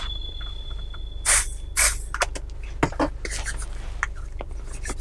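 Aerosol spray can sprayed in two short hisses, followed by a few light clicks and rustles, over the low steady drone of a car running, heard inside its cabin.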